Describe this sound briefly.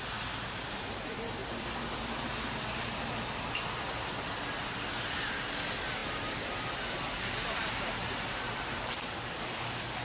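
Steady background din of distant traffic, with a low engine hum and faint, indistinct voices over a thin steady high tone.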